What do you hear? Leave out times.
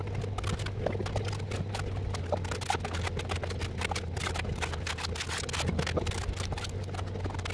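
Bricklaying by hand.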